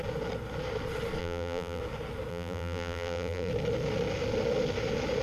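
Hurricane Irma's winds blowing steadily over a camera microphone, a continuous windy rush with a steady hum running through it.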